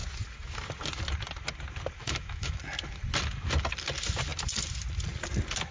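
Irregular plastic clicks, taps and rubbing from gloved hands fitting the top LCD clock display back into a Holden Commodore VE dashboard and pressing the trim into place.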